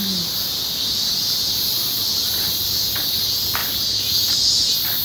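Steady high-pitched chorus of summer insects, with a pulsing buzz higher up, over a few faint footsteps on gravel.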